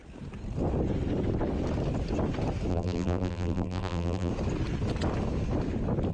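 Orange P7 steel hardtail mountain bike descending rough dirt singletrack: a steady clatter of tyres on dirt and the frame and drivetrain rattling over bumps, with wind noise on the microphone. It gets much louder suddenly about half a second in, as the bike drops into the trail.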